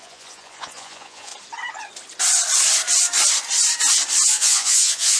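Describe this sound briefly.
A few light clicks and quiet handling.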